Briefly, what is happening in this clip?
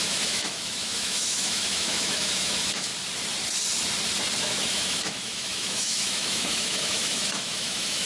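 Jar filling line with a screw feeder and volumetric cup filler running.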